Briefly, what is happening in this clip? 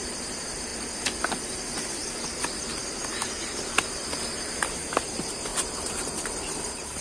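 A steady, high-pitched chorus of insects chirring in the surrounding vegetation, with scattered sharp clicks of footsteps on stony ground.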